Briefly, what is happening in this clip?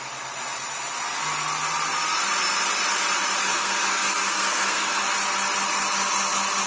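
Electric ducted fan driven by a brushless motor, spinning up and running at high speed: a loud whine over a rush of air.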